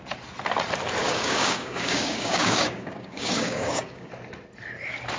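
Two painted sheets of paper stuck together with dried paint being peeled apart, the lighter print paper ripping in several rasping tears of about half a second each.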